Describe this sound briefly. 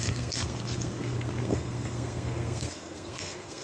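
A Chihuahua chewing a green bean treat: scattered small wet clicks and crunches.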